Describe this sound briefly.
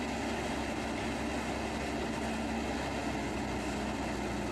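Diesel engine of a CAT crawler excavator running steadily under hydraulic load as the arm and bucket dig into soil.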